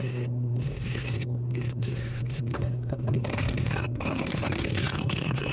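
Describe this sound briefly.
A knife blade scraping along a Lee Enfield rifle's wooden stock in repeated short strokes, shaving off softened cosmoline and old finish.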